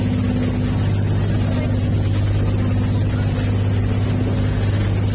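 Engine of a motorised outrigger boat (bangka) running steadily while underway, a loud, even drone that does not change.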